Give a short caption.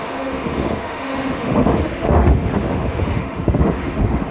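Heavy construction machinery working, in three short scenes. First a mobile rock crusher fed by a tracked excavator runs.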